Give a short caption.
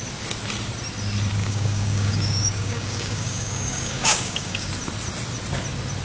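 An insect buzzing faintly and steadily, swelling and fading, with a few faint sharp clicks.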